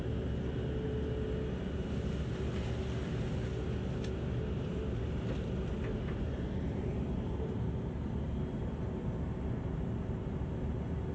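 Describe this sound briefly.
Caterpillar 308 mini excavator's diesel engine running steadily under work.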